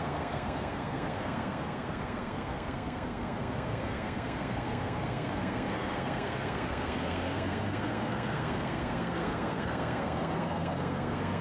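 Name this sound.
streetcar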